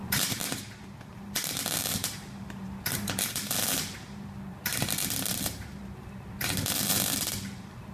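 Snap-on MIG welder arc crackling in about five short bursts of under a second each, with brief pauses between them, as a broken steel exhaust bracket is stitch-welded back onto the exhaust.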